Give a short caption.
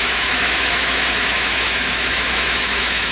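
Lemon juice poured into a hot stainless-steel skillet of seared striped bass fillets, sizzling loudly and steadily as it boils off into steam.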